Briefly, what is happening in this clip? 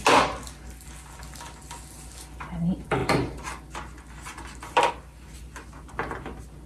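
A metal baking sheet knocking and clattering on a stone countertop as it is shifted and handled.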